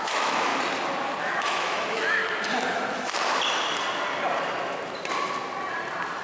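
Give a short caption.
Badminton doubles rally: rackets striking the shuttlecock with sharp pings, and players' shoes thudding and squeaking on the wooden court, repeated throughout, with players' voices between shots.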